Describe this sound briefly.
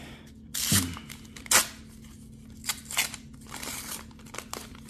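Foil wrapper of a Flesh and Blood booster pack torn open by hand.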